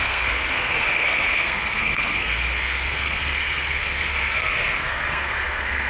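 Outdoor yard ambience: a steady low rumble on the phone microphone under a faint hiss and a thin, steady high whine, with one sharp click about two seconds in.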